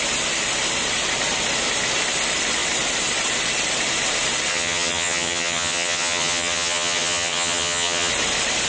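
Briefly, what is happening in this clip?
Band sawmill cutting lengthwise through a hard, heavy acacia log: a loud, steady sawing noise over the hum of the mill's drive, unbroken throughout.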